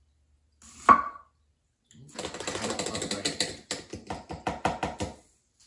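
Chef's knife chopping onion on a wooden cutting board: a couple of single sharp cuts, then a run of rapid chops for about three seconds, then one more cut near the end.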